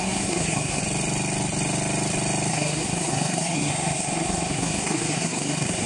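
An engine on a fishing boat running loudly and steadily at one unchanging speed.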